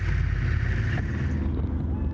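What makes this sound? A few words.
race car engine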